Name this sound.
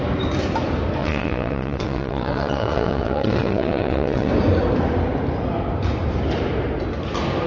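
badminton racket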